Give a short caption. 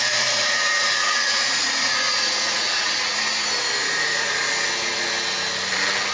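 Angle grinder with a cutoff wheel cutting through a steel canister billet: a steady, high grinding hiss with a faint motor whine that dips slightly in pitch.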